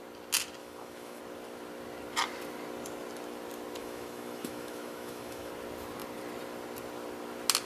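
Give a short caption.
Small sharp metallic clicks and taps as a brass lock core is handled and worked with a small bent tool while its pins are taken out.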